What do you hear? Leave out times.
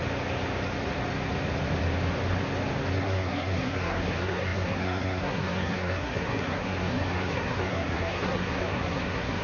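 Steady low hum of road vehicles idling, with no bell strikes or other sudden sounds.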